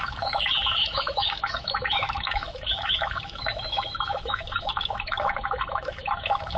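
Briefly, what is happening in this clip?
Water trickling and dripping as a continuous busy patter of small drops.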